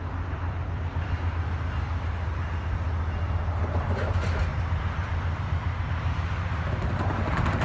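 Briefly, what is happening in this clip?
Steady low rumble of vehicles at a road crossing.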